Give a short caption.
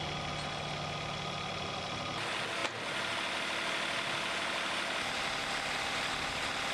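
Wood-Mizer LT40 Wide band sawmill running, making a cut through a pine log with its engine steady under load.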